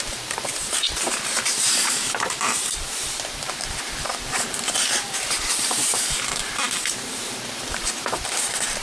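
Pages of a coloring book with stiff, heavy paper being turned and smoothed flat by hand: scattered soft paper rustles and light ticks over a steady faint hiss.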